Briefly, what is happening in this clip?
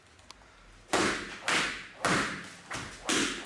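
Sjambok lashing a punching bag over and over in a flowing rhythm.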